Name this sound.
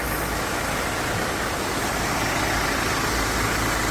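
vehicle engine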